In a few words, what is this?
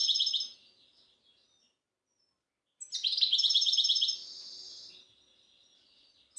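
goldfinch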